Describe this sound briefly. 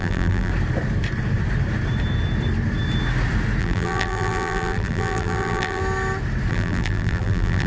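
ZCU-30 diesel locomotive running at speed: a steady low rumble of the engine and the wheels on the rails.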